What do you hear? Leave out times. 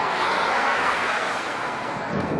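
Airbus A320-232 jet engines on final approach with landing gear down.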